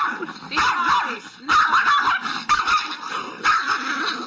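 Small dog barking and yipping in a run of short, loud bursts.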